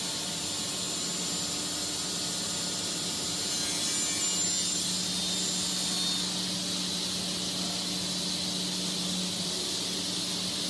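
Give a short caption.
Four-spindle 3D CNC wood router cutting a wooden workpiece: the spindle's steady high whine and the rush of the cutter in the wood.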